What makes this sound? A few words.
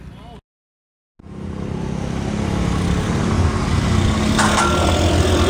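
vehicle engine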